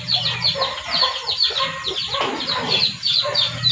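Chickens calling in the background: a steady run of short, high, falling peeps, several a second.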